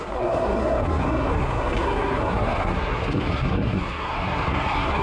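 Wind rushing over the microphone as electric scooters accelerate at full throttle from a standing start, with a short whine about half a second in.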